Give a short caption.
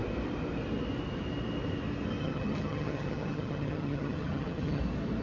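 New York City subway train running, heard from inside the car: a steady, loud rumble with a faint high whine over it.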